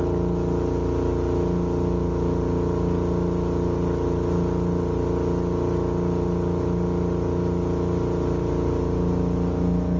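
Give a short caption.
A boat's engine running steadily under way, a constant pitched drone over a low rumble.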